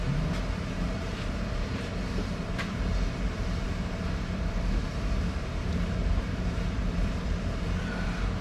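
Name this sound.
hammer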